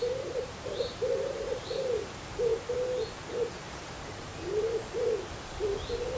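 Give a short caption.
A pigeon cooing in three long bouts of repeated phrases, each bout ending on a single short coo.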